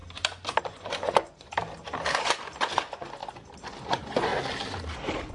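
Cardboard box and clear plastic packaging being handled: irregular clicks and taps with spells of crinkling rustle.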